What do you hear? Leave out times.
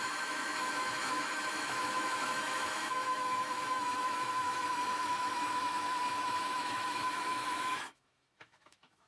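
Metal-cutting bandsaw running and cutting a metal flat bar, its motor a steady whine.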